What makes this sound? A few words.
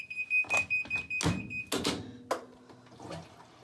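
washing machine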